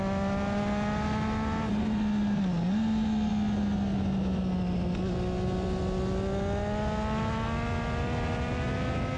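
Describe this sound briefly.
Triumph Street Triple 675R's three-cylinder engine through an altered exhaust, pulling under acceleration. The note climbs in pitch and drops sharply several times as the gears change.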